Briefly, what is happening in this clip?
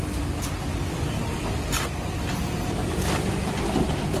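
Hydraulic excavator's diesel engine working under load while it digs and swings a bucket of dirt over a dump truck, its note rising and falling as the arm moves. Scattered sharp knocks through it.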